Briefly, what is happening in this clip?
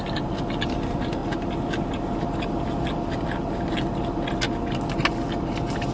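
A person chewing a mouthful of rice, lettuce and meat: a run of soft wet mouth clicks and smacks.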